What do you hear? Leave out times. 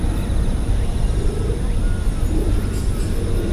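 A cat purring steadily as a low rumble close to the microphone while it is stroked.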